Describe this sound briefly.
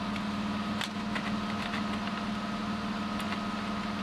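BMW E36 engine idling steadily, heard from inside the cabin.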